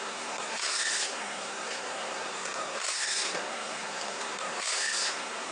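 Cordless drill-driver with a T25 Torx bit spinning valve body bolts out of a 42LE transmission, in three short whirring bursts of under half a second each.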